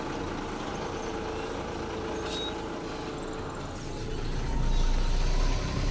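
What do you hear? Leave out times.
Heavy truck diesel engines running.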